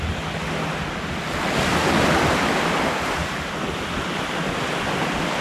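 Surf washing on a beach, a steady rush of waves that swells about one to two seconds in, with wind rumbling on the microphone.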